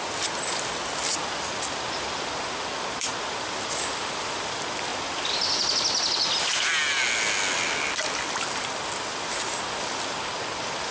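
Baitcasting fishing reel whirring for about two seconds with rapid, even ticking, midway through, preceded by a single sharp click. Faint outdoor background hiss.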